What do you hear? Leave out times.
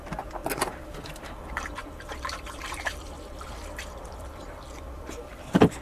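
A yeast starter being poured into a fermenter of cooled wort to pitch the yeast: a faint, steady pour of liquid, with a few sharp knocks.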